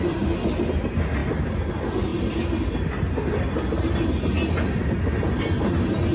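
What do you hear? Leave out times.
Covered hopper cars of a grain train rolling past at close range: a steady, loud rumble with wheels clicking over the rails.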